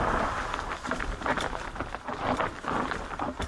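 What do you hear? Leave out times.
Mountain bike descending a rough, technical forest singletrack: tyres rolling over dirt and roots.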